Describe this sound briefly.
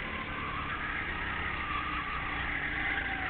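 Go-kart engine heard from on board, its pitch rising and falling with the throttle through the corners, with other karts' engines running around it.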